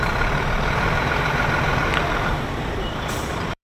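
Steady low rumble of an engine running, with a faint high steady whine over the first half or more. The sound cuts off abruptly just before the end.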